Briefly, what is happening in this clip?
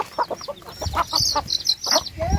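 Hens and roosters clucking while they feed.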